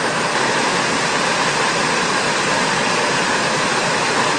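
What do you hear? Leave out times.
Steady rushing noise of running water, unchanging throughout.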